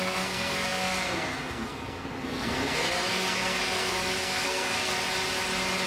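Electric power sander running steadily with a shop dust collector, working down a wooden longbow tenon. Its motor pitch sags briefly about two seconds in and then comes back up.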